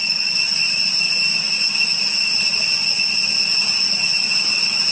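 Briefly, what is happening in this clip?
Steady, high-pitched insect drone in the forest: two even tones held without a break, with a few faint clicks.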